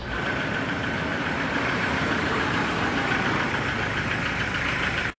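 Engine of a 1991 vintage open jeep running while it is driven: a steady drone with a steady high whine on top. It cuts off suddenly near the end.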